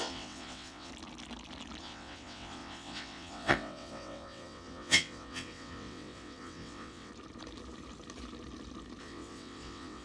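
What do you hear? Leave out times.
Adobo sauce of coconut milk simmering in a wide metal pan.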